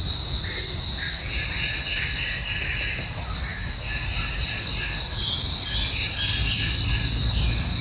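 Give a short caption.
Forest insects buzzing in a steady high drone.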